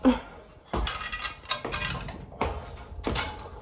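Irregular knocks and metallic clinks, a few each second, from a steel-framed staircase with wooden treads as someone climbs it.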